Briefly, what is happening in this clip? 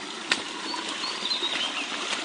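Running water on a rocky, wet mountain trail.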